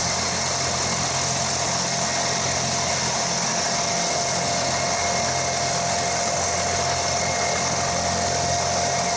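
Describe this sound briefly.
Kazan Ansat air-ambulance helicopter running on the ground, its twin turboshaft engines giving a steady high whine over a rushing noise while the main rotor turns before takeoff.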